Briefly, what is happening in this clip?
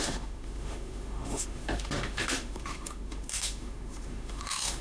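A person eating noodle soup close to the microphone: irregular chewing and slurping sounds, with spoon and chopsticks clicking against a metal tray and small dishes.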